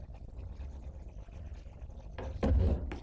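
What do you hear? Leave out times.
Handling noise near the microphone.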